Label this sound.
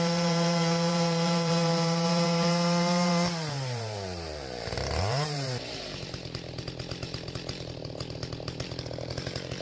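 chainsaw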